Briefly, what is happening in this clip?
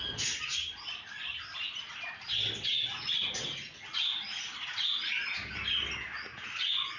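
Budgerigars chattering and chirping continuously, a dense warbling twitter.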